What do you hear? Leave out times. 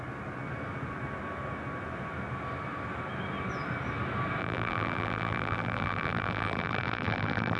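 Boeing 737-800's CFM56-7B turbofan engines at takeoff thrust.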